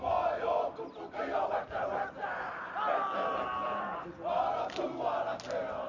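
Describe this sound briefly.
A rugby team performing a haka: many young men's voices shouting and chanting in unison, with sharp slaps and stamps.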